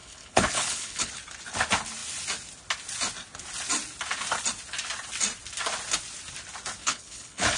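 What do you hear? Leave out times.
Hand pick (kazma) scraping and chipping at a cave's rock ceiling.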